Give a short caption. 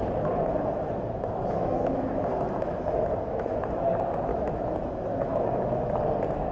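Table tennis balls clicking irregularly off tables and paddles, over a steady background hum.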